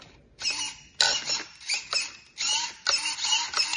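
Steering servo of a Traxxas Rustler 4x4 RC truck whirring in about six short bursts as it swings the front wheels back and forth during a steering test.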